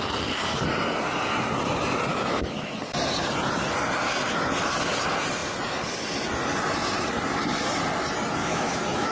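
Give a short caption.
Hilti VC 40-MX wet/dry vacuum running and sucking up dust and debris through its hose, a steady rushing hiss that shifts in pitch as the nozzle moves over floor and bench.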